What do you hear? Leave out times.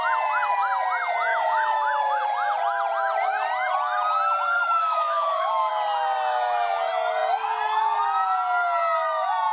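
Sirens of several fire engines and rescue vehicles sounding together as they pass slowly. Slow rising and falling wails overlap with a fast yelp and a siren switching between two notes.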